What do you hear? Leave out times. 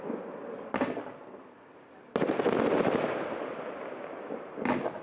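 Fireworks.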